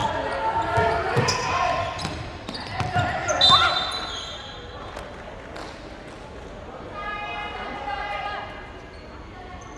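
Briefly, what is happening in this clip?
Basketball bouncing on a hardwood court in a large echoing sports hall, with players' voices calling out and short sharp knocks of play.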